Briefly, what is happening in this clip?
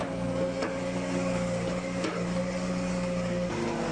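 Liebherr 538 wheel loader's diesel engine running steadily under load with a constant whine while it pushes and spreads chopped corn silage on the clamp.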